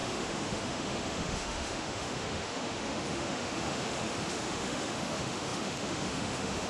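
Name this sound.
wind and surf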